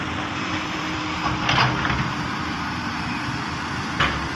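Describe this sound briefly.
Hyundai crawler excavator's diesel engine running steadily under hydraulic work, with a faint steady whine and occasional metallic clanks from the tracks and bucket.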